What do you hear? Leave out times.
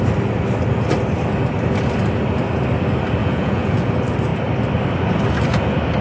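Steady diesel engine and road drone inside an HGV lorry cab at motorway speed, with faint irregular knocks from a bunch of keys on a key ring banging against the dashboard.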